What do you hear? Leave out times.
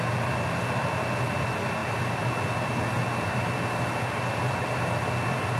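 Steady kitchen noise while a lidded pot boils on a gas stove: an even whooshing with a constant thin high whine and a low hum underneath, unchanging throughout.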